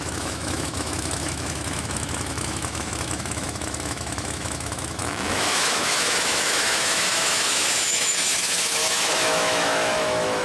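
Race-built full-size pickup trucks, among them a 1971 Chevrolet C10, sit at the drag strip's starting line with engines running at low speed. About four and a half seconds in they launch at full throttle: a sudden, much louder blast of engine noise and tyre spin that stays loud, with the engine pitch climbing near the end.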